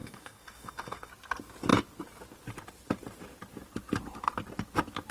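Blue plastic cut-in electrical box being handled and worked into a hole in drywall: irregular small plastic clicks, taps and scrapes, the loudest about one and a half seconds in.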